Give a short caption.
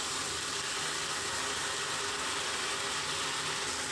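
Thin beef slices, later joined by sliced eggplant, frying in oil in a nonstick frying pan: a steady sizzle.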